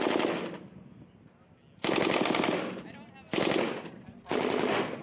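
M240B 7.62 mm belt-fed machine gun firing short bursts from its bipod: four bursts, each under a second long, with pauses of about a second between them.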